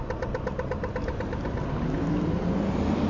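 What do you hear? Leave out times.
Kaabo Wolf King GT electric scooter riding at speed: wind buffeting the chest-mounted mic over steady road and tyre noise.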